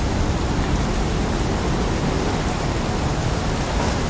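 Steady, even rushing hiss with a rumble underneath and no distinct events: a white-noise ambience track.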